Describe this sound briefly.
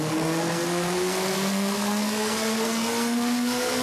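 Race car engine under load on a chassis dynamometer during a tuning pull.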